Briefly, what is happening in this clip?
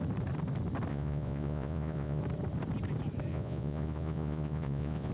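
Evinrude 150 HP two-stroke outboard running steadily at planing speed, with the hull's wash and wind buffeting the microphone.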